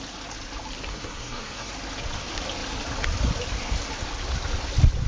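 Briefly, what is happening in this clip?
A hard green fruit knocked against the stone tile edge of a pool to crack it open.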